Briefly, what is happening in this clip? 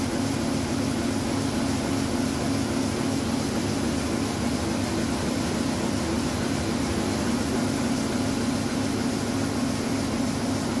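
Komori Lithrone L-440 four-colour sheet-fed offset printing press running: a loud, steady mechanical din with a fast, even clatter of its sheet-handling gear.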